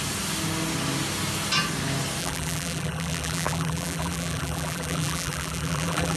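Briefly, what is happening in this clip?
Tractor engine running steadily at idle.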